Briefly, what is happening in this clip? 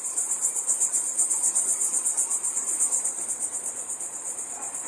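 Cicadas calling.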